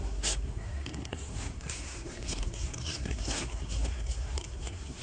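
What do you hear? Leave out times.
Handling noise from a handheld camera being carried along: a steady low rumble with irregular rustles, scrapes and small clicks.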